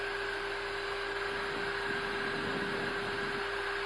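Steady cockpit noise of an Airbus A320 on approach with the landing gear down: an even rush of airflow and air-conditioning, with a constant low hum and a fainter higher tone over it.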